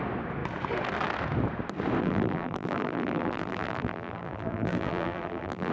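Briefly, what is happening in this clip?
Large fireworks display.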